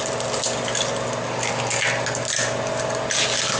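Wooden spoon stirring a thick, wet zucchini and cream-cheese mixture in a glass bowl as an egg is mixed in: scattered light clicks and scrapes against the bowl.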